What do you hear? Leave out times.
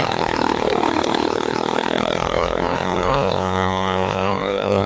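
Mini bike engine running steadily at high revs.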